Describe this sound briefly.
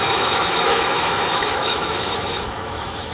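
Rope or cable running fast through a descent device as a climber drops from the top of a ropes-course tower: a rasping whir with a steady high whine.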